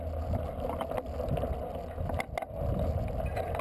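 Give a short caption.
Steady wind rush and bumpy trail rumble on a helmet-mounted action camera riding along a dirt singletrack, with occasional sharp knocks from the rough ground.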